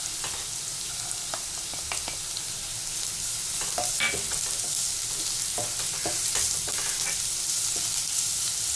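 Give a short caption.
Sliced onions, dried red chillies and chopped garlic sizzling in hot oil in a non-stick wok, stirred and scraped with a wooden spatula, with scattered light clicks and scrapes over a steady sizzle.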